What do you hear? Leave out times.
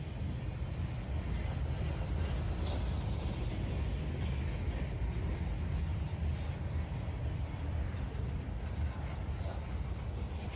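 Freight train rolling past.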